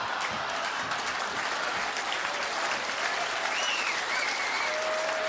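A large hall audience applauding after a punchline, steady clapping throughout, with a few high whistling tones from about three and a half seconds in.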